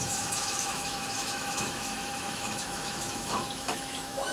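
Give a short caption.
CNC mill (Milltronics TRM3016) drilling a steel ring under flood coolant: a steady machine hum with coolant splashing over the work, and a few short clicks.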